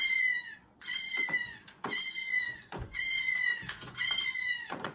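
A cat meowing repeatedly: about six similar calls, each close to a second long and sliding slightly down in pitch, coming about once a second.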